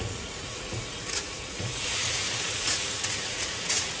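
Hot pan sizzling as drained instant noodles drop into the oil and fried egg, the sizzle growing louder about two seconds in, with light clicks of a fork against the mesh strainer and pan.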